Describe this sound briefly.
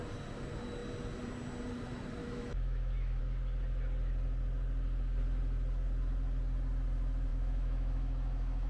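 Railway platform ambience: a steady hum and whine from trains standing at the platform, with a noisy wash of station sound.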